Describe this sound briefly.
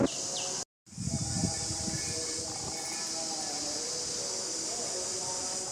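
Insects buzzing steadily in a high, hissing chorus.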